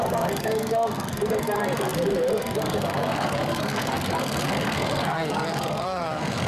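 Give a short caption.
Crowd of spectators shouting and cheering over a steady low drone of boat engines.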